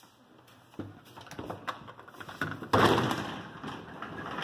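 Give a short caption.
Residential elevator's hinged door and sliding plastic inner door being opened and shut by hand. It gives a string of clicks, knocks and sliding rattles.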